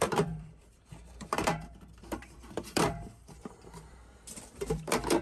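Metal Campingaz gas canisters knocking and clinking against each other and the steel drawer as they are set in place: about half a dozen sharp knocks, several ringing briefly.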